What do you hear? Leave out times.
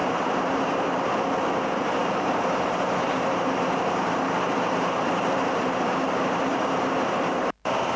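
Loud, steady machinery noise of a warship's engine room, with several engines running together as a constant hum and roar.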